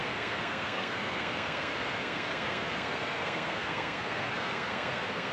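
Steady rush of river water flowing over rocks, an even hiss-like noise that does not change.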